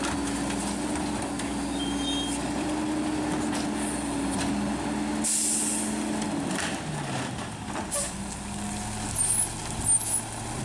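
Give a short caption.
Mack MR garbage truck's diesel engine idling.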